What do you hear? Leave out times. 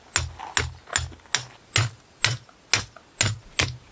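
Metal tent pegs being hammered into gravel ground.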